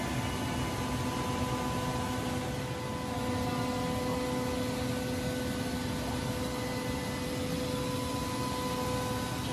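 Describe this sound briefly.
PTP-3013 CNC machining centre running as it machines a wooden panel.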